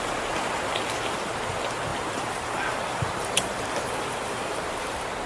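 Steady rushing hiss of riding a bicycle on a paved trail: wind over the camera microphone and tyres rolling on asphalt. A single sharp click about three seconds in.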